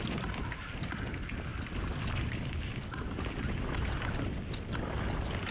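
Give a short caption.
Mountain bike riding fast down a dirt singletrack: wind buffeting the camera microphone and tyres rolling on dirt make a steady rumble, with frequent sharp rattles and knocks from the bike over bumps.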